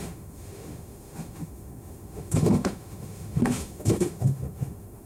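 A cat pouncing and scrambling around a cardboard box on carpet: a cluster of dull knocks and scuffs about two seconds in, then a second, longer run of them around three and a half seconds in.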